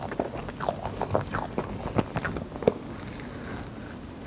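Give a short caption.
Close-miked eating sounds: a person chewing and biting.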